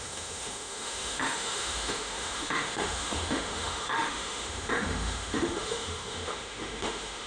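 Metal ladle stirring potatoes and peas through hot oil and masala in a metal cooking pot, scraping and knocking against the pot about once a second over a steady sizzle of frying.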